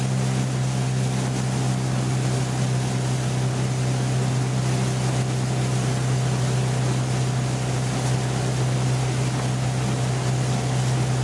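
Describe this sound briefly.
Outboard motor of a coaching launch running steadily while pacing a rowing shell.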